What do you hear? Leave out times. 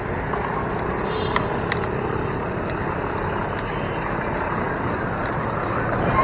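Wind and road noise on a camera mounted to a moving bicycle, with motor traffic running nearby and a few sharp clicks from the bike.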